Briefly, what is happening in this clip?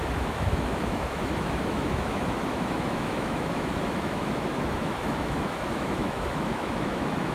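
Shallow surf washing in over wet sand at the water's edge, a steady rushing hiss of waves.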